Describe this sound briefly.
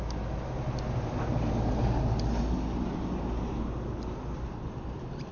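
A motor vehicle passing on the road.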